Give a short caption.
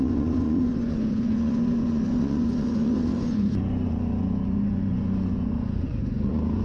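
Engine of an off-road vehicle heard from on board while riding, over a constant rush of noise.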